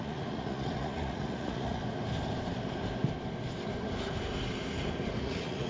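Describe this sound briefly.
Bee vacuum running steadily, its hose nozzle sucking live honeybees off the wooden framing of a hive cavity.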